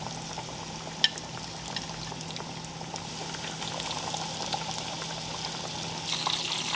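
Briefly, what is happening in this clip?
Breaded fish fillets frying in a pan of hot oil.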